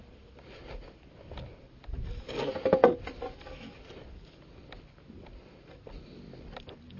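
Footsteps through grass with rustling and handling noise on a helmet-mounted camera, and a louder scraping rustle about two and a half to three seconds in.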